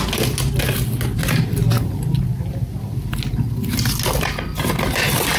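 Small plastic snack packet crinkling and crackling as it is handled in the hands, in short crisp bursts, thinning out in the middle and denser again near the end.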